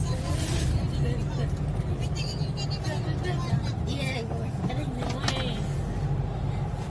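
Steady low road and engine rumble inside the cabin of a moving Nissan Navara pickup, with faint voices talking in the background.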